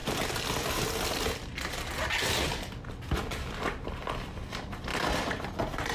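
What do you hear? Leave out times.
Thin clear plastic packaging crinkling in several short bursts as a fabric travel toiletry bag is unwrapped and handled.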